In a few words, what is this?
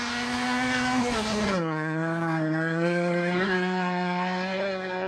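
rally car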